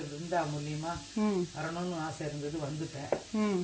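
Grated coconut cooking in a non-stick pan and being stirred with a wooden spatula: a steady faint sizzle under a woman talking, with one sharp click of the spatula against the pan about three-quarters of the way in.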